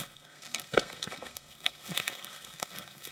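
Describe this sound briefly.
Footsteps crunching and crackling through dry branches and brush, with small knocks of wood being handled.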